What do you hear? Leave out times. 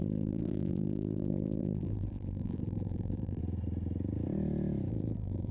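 Sport quad's engine running under way, its pitch climbing and falling repeatedly as the throttle is worked and the gears change.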